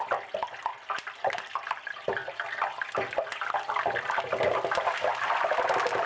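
Hot cooking oil, at about 400 °F, in an electric deep fryer boiling up violently around a melting ice cube, as the water flashes to steam. Crackling pops thicken into a loud, steady sizzle about four and a half seconds in.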